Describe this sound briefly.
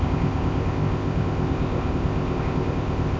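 Steady engine and tyre noise of a car driving along a paved road, heard from inside the cabin.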